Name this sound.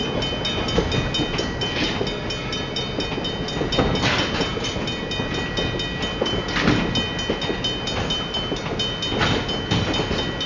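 steam train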